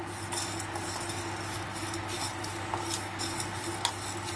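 Wooden spatula stirring whole black peppercorns, cumin and fennel seeds and curry leaves as they dry-roast in a small metal pan: light, irregular scraping and rattling strokes over a steady low hum.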